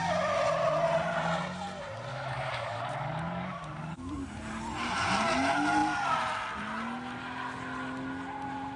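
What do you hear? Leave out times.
Drift car sliding sideways through a corner, tires squealing, its engine revving up and down in pitch.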